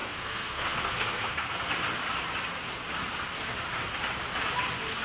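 Large hailstones pelting wet pavement and nearby surfaces: a dense, steady clatter of countless small impacts.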